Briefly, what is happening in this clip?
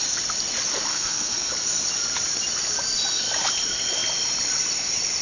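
Rainforest insect chorus: a steady, high-pitched buzzing and trilling that never lets up. Short calls come and go over it, and there are a few sharp knocks.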